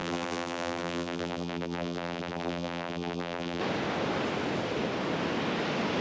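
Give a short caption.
A steady rushing outdoor noise with no pitch to it.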